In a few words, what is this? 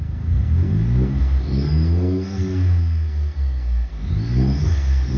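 car exhaust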